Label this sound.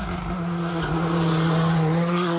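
rally car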